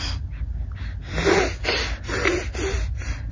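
A baby making a string of short, breathy sniffs through her nose. The strongest come about one and a half seconds in.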